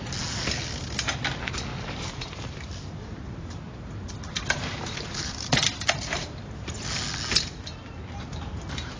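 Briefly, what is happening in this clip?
Trials bike's freewheel ratcheting in short runs of rapid clicks while the rider balances in place on the pedals, with scattered sharp taps between them.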